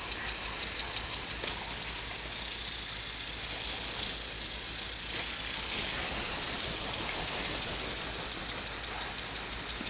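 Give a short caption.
Lawn sprinkler spraying water: a steady hiss with a rapid, even pulsing, and a few brief louder splashes as the dog bites into the spray.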